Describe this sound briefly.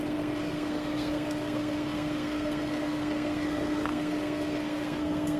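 Aquarium pump humming steadily over a soft wash of running water, with a few faint clicks.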